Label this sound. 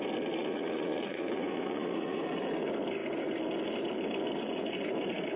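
RC truck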